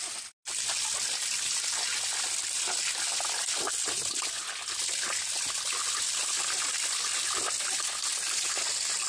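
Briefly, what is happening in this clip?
Chickens clucking.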